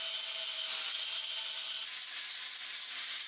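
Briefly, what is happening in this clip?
Electric angle grinder with an abrasive disc grinding rust and steel off old rusty pincers: a steady, loud grinding noise over the motor's low hum.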